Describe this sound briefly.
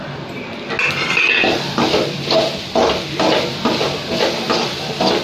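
Slotted steel spoon stirring and scraping boiled chickpeas and grated coconut around a metal kadai.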